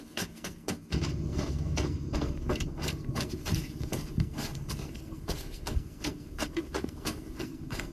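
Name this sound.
digging hoe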